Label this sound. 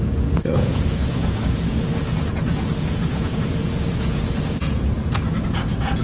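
writing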